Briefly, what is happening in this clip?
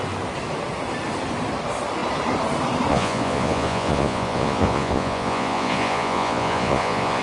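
Long container freight train behind an EF210 electric locomotive running through a station at speed: a steady rumble of wagons with clickety-clack from the wheels over rail joints.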